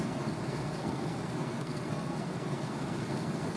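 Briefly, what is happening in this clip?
Steady cabin noise of an Airbus A300-600 in cruise at 37,000 ft, heard inside the cabin by a window: an even rush of airflow and engine drone, deep-heavy and unchanging.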